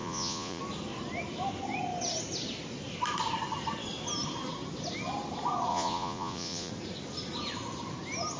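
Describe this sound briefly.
Several birds chirping and calling: many quick high chirps.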